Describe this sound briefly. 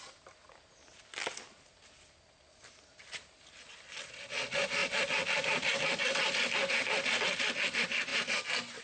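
Hand saw cutting through a green bamboo pole with quick back-and-forth strokes.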